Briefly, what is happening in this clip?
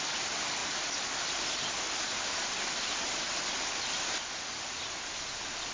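Water running over the stones of a shallow stream: a steady rushing hiss that dips slightly in level a few times.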